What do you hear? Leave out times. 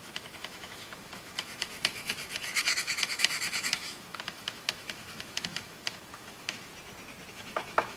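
Oil pastel scratching across paper in quick, faint strokes.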